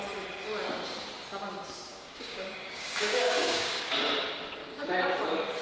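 Men's voices with drawn-out, wordless calls or strained groans during a timed dead hang from a pull-up bar; no clear words are heard.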